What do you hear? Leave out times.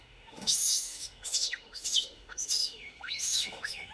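Young rhesus macaque calling: a quick run of short harsh screeches.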